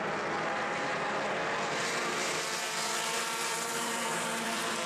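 A pack of pure stock race cars racing together, several engines running at speed in a loud, steady, overlapping drone.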